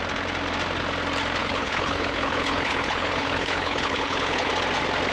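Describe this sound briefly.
1939 Fordson N tractor's four-cylinder side-valve engine running steadily under load while pulling a reaper-binder through oats.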